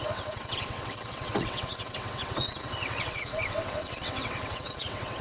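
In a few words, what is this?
insect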